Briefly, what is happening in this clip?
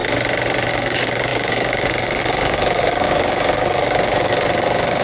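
Antique Ford flathead V8 engine idling steadily.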